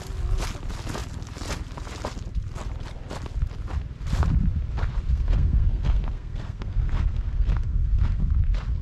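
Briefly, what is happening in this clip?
Footsteps crunching through dry grass, twigs and brush, irregular and continuing throughout. A few low rumbles come through.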